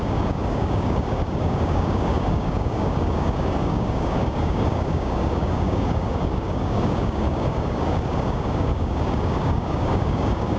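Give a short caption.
Steady, deep rush of wind buffeting the onboard camera's microphone on a Skywalker FPV plane in flight at altitude.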